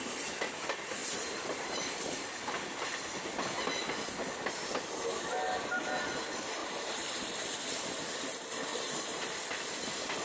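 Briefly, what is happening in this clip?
Steam-hauled passenger train running, heard from beside an open coach window: a steady rush of wheel, rail and wind noise with clickety-clack from the wheels.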